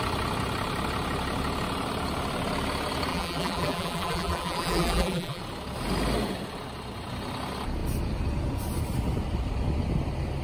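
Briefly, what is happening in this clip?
2007 Freightliner M2 Business Class dump truck's diesel engine idling steadily just after a start.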